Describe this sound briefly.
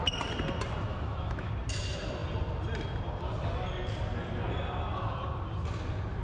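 Badminton rackets hitting shuttlecocks, many sharp irregular hits through the stretch, with short squeaks of court shoes on the wooden floor and players' voices in the background of an echoing sports hall.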